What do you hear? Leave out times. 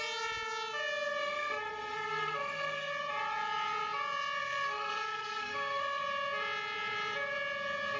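Fire engines' two-tone sirens (German Martinshorn) sounding, alternating steadily between a high and a low note.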